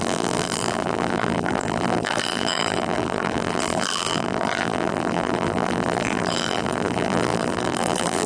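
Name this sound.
cutlery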